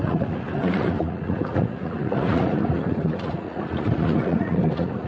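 Wind buffeting the microphone over water lapping against a small boat's hull, with a few faint light knocks.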